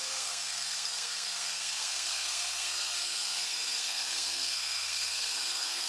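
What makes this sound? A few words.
polisher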